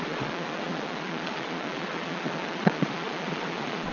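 Footsteps on a dirt forest trail, with a couple of sharper knocks from steps or a walking staff near the end, over a steady rushing hiss.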